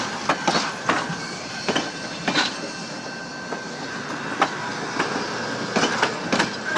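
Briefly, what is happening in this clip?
Passenger cars rolling past at close range, their wheels and trucks clicking and clanking irregularly over the rail joints.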